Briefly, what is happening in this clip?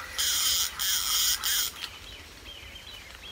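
Fishing reel whirring in short bursts as a hooked tench is played.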